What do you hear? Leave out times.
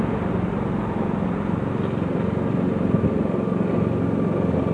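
Wolf walk-behind lawn mower's petrol engine running steadily while cutting grass, getting slightly louder and quieter as the mower is pushed back and forth.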